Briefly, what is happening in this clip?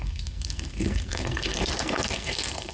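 Slime with glitter, sequins and beads mixed in being stirred and squeezed by hand: sticky wet clicks, pops and squelches.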